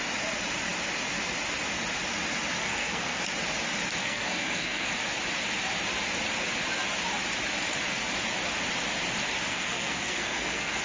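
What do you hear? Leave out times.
Heavy downpour of rain falling steadily, an even dense hiss, with a few sharp taps now and then.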